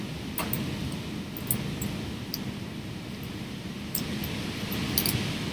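Several faint, sharp clicks and ticks, scattered irregularly over low room hiss, from a small tool and fingertips handling tiny parts inside an opened iPhone 6.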